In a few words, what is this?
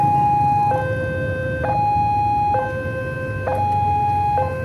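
crossing alarm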